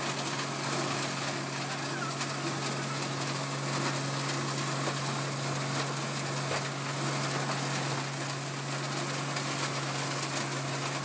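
Road milling machine running: a steady engine drone with a constant low hum under a continuous harsh, hissing grinding noise, even in level throughout.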